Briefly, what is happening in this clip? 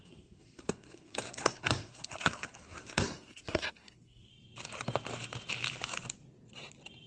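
Cardboard shipping box being cut with scissors and torn open by hand, a dense run of irregular crackles, rips and crinkles as packing tape, cardboard flaps and paper are pulled apart.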